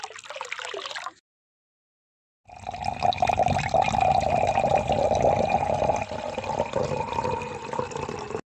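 Water sloshing as a small steel cup is dipped into a shallow trough, then, after a short pause, a thin stream of water poured from a small steel cup into a small metal pot, trickling and splashing steadily for about six seconds before stopping.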